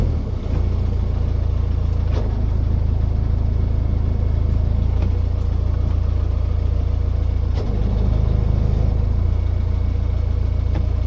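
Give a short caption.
A narrowboat's diesel engine running steadily at low revs as the boat moves slowly.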